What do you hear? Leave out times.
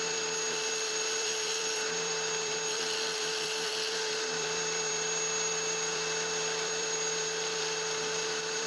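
Small wet tile saw's motor and blade running steadily, with a constant hum and whine.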